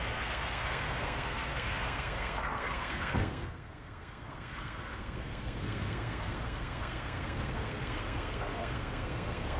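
Scania S770 V8 truck engine running at low speed while the truck closes up its extendable trailer. A single sharp knock comes a little under three and a half seconds in.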